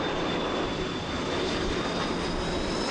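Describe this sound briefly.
Airbus A330 jet airliner coming in to land, its turbofan engines giving a whine of several high tones that drift slowly in pitch over a broad rushing noise.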